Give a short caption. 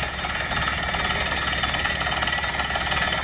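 Tata Hitachi crawler blast-hole drill rig drilling into rock, a steady fast percussive rattle.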